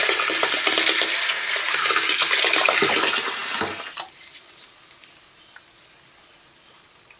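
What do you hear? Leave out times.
Washing powder being poured into a shallow basin of water with a soft sandy hiss.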